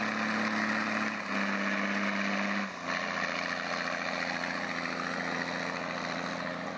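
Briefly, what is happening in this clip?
Steiger Panther four-wheel-drive tractor's diesel engine running loud and steady under load, pulling a tillage implement through the field.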